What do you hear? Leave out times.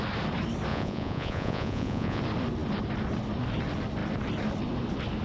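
Jet ski engine running under way, with wind buffeting the microphone and water rushing past the hull.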